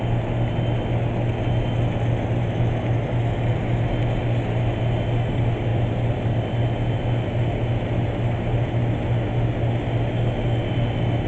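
N-scale model freight train running on the layout: a steady low electric hum with an even rolling whir, and a faint high whine from the locomotive motors that comes and goes.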